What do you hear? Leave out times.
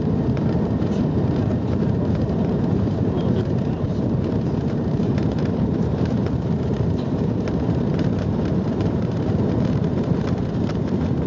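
Cabin noise of an Airbus A330-300 on its takeoff roll and liftoff.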